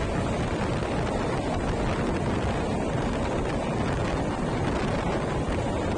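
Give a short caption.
Passenger train running at speed, heard from an open coach door: a steady rush of wind on the microphone over the rumble of the wheels on the rails.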